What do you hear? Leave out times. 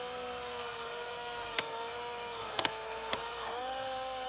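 Cordless drill with a small bit drilling slowly into thin metal, starting the holes before the full-size bit.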